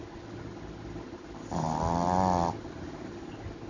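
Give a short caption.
Boston terrier snoring in its sleep.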